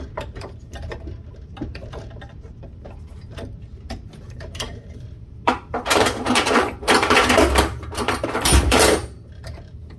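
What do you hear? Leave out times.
Hand tools clicking and clanking against the metal parts of a pump assembly being taken apart.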